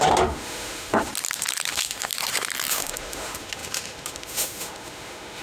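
A metal biscuit tin opened with a short clatter of the lid, then about two seconds of plastic wrappers crinkling as wrapped biscuits are handled, fading to a few small rustles.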